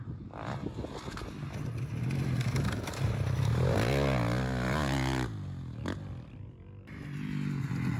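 Dirt bike engines revving hard, the pitch climbing and dropping as the throttle is worked over jumps and through a corner. The sound changes abruptly a few times as the shots switch between bikes.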